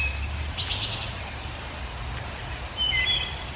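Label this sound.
birds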